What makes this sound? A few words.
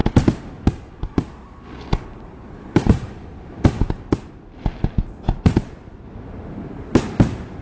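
fireworks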